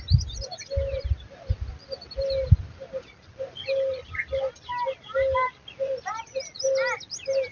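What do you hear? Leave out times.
Wild birds calling.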